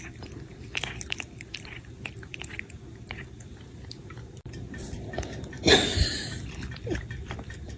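A cat chewing and biting pieces of cooked chicken: a quick, irregular run of small clicks, with one brief, louder burst of noise a little past five and a half seconds in.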